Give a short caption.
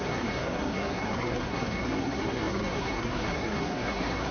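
Ship's engine-room machinery running: a loud, unbroken din of engines, pumps and ventilation, with a thin steady high whine over it.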